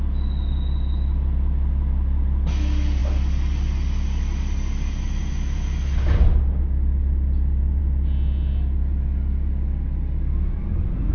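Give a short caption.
Komatsu diesel engine of a KiHa 47 railcar idling steadily while the train stands, heard from inside the car.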